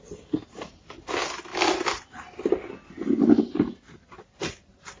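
Pen writing on paper: a run of short, irregular strokes, most of them in the first four seconds.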